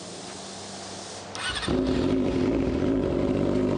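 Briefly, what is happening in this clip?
Yamaha R6 600 cc inline-four on an aftermarket Avionic exhaust, idling with a dry tone.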